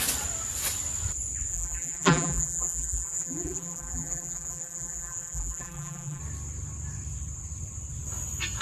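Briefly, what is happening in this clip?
Rural yard ambience: chickens clucking and insects droning at a steady high pitch.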